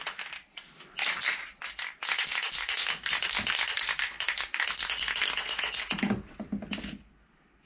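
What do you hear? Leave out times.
An aerosol spray-paint can being shaken hard.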